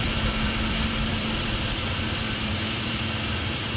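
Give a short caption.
Riding lawn mower engine running steadily with a constant hum.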